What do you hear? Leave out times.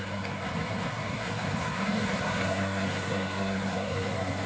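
Kubota DC-70 combine harvester's diesel engine running as it cuts rice.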